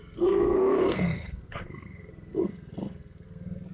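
A 70cc pit bike's small single-cylinder engine running low, with a sharp throttle burst about half a second in that lasts under a second and falls back in pitch, then two short blips of the throttle.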